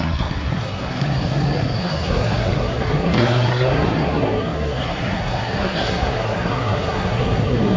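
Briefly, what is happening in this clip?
Street traffic heard from a moving bicycle: passing cars and motorcycles over a steady, uneven low rumble, with a few short high chirps now and then.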